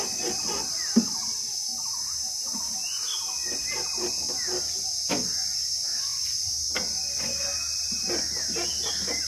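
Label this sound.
insects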